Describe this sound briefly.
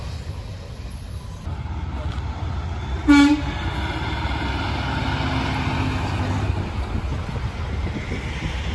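A semi-truck's diesel engine rumbles as the rig turns slowly through an intersection.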